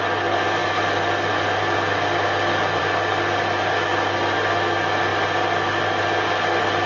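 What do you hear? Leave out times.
Metal lathe running steadily, a many-toned whine and hum as the four-jaw chuck spins a drill chuck arbour under a cutting tool.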